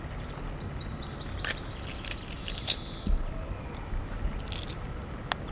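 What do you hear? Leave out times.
Sharp, irregular taps and cracks as the thick, hard shell of an ostrich egg is chipped open at the top.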